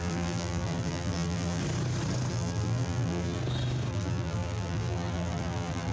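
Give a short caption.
Steady low hum of road traffic or a running vehicle engine.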